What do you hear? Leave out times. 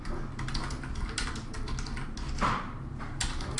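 Typing on a computer keyboard: quick, irregular key clicks, over a low steady hum.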